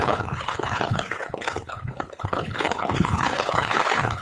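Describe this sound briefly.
Heavy rain falling, a steady hiss with irregular low rumbling surges on the microphone.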